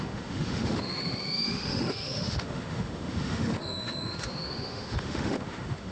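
Fireworks shells bursting, played backwards: each bang swells up out of its own echo and cuts off sharply, about one a second. Twice a shell's whistle rises slowly in pitch and stops dead.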